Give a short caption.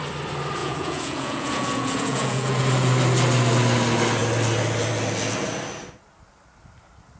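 ATR 72 twin turboprop airliner climbing out after takeoff.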